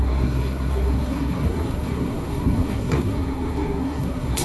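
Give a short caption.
An engine running steadily.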